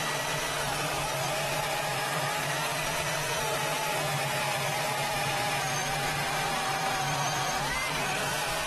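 Milwaukee 18-volt battery chainsaw, a high-torque, low-chain-speed saw, running under load while its chain cuts through a honey locust log. It is heard faintly as a steady whine whose pitch wavers slightly and sags near the end.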